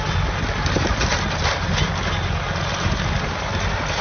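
Tractor diesel engine running steadily, with a continuous rattling clatter over the low hum.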